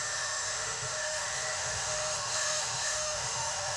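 Electric hair clipper running with a steady buzz as hair is cut, its pitch wavering slightly now and then.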